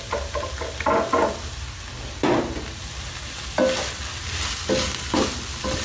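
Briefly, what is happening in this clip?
Meat and vegetables frying in a pan with a steady sizzle, stirred with a utensil that scrapes and knocks against the pan.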